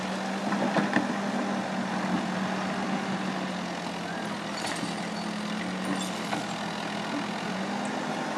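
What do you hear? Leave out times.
Diesel engine of an L&T Case backhoe loader running steadily, its pitch stepping slightly up and down as the backhoe arm digs. A few sharp clunks of the bucket striking broken brick and soil are heard over it.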